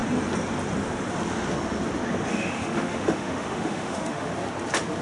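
Tram running along its rails, heard from inside the car: steady rolling rail noise, with a sharp click about four and a half seconds in.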